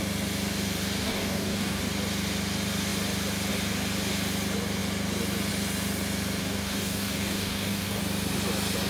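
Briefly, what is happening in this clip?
Firework fountains and wheel drivers on a ground-level pyrotechnic front piece, burning with a continuous rushing hiss over a steady low drone.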